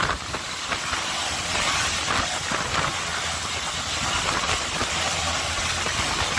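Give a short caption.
Sikorsky S-92 helicopter hovering overhead during a winch lift: steady rotor and turbine noise, with gusts of rotor downwash buffeting the microphone.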